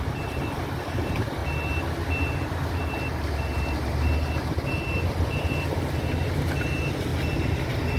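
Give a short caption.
Heavy diesel truck engine running steadily, driving the Schwing SX 42m truck-mounted concrete pump while it pumps concrete.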